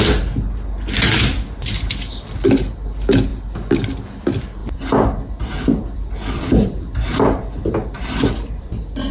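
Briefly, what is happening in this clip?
Kitchen knife cutting leeks on a wooden cutting board.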